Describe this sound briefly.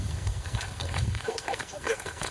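Wind rumbling on the microphone.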